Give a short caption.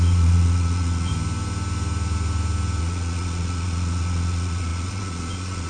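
Spindle of a Haas VF-3SS vertical machining center running steadily at 6,000 RPM.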